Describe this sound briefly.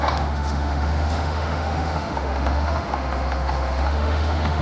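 Crawler bulldozer's diesel engine running steadily under load while the blade pushes into trees and brush, with a wavering whine over the engine note.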